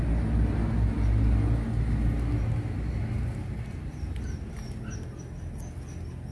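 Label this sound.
vehicle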